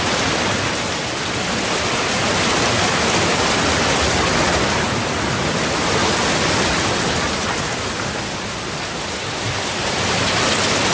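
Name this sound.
rain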